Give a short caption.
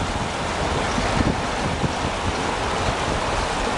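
Steady rushing wind noise on the microphone over the running of a MAN 8x8 off-road truck, its tyres rolling through wet slush and ice, with a few low knocks from bumps.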